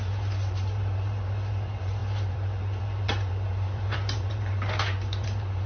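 Paper and plastic gift packaging being handled and rustled, with a few light clicks and a short rustle about four and a half seconds in, over a steady low hum.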